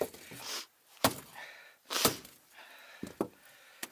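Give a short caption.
A freshly landed Pacific halibut thrashing on a boat deck.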